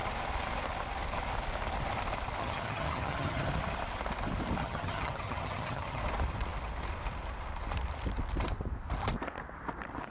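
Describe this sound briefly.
Road and wind noise from a vehicle driving on asphalt, heard through a GoPro action camera's microphone mounted just above the road.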